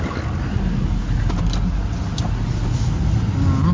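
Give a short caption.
GMC Sierra 2500 plow truck idling with a steady low rumble, warmed up.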